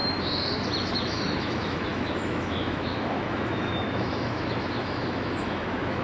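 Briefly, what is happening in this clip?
Steady outdoor city noise from distant traffic.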